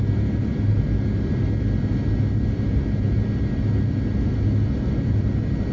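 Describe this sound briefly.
Cabin noise of a McDonnell Douglas MD-88 taxiing, heard from a rear seat close to its tail-mounted Pratt & Whitney JT8D turbofans: a steady low engine hum with a steady high whine over it.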